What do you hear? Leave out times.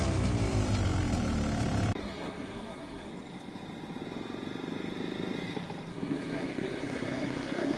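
Motorcycle engine and road noise recorded on helmet cameras across three separate ride clips.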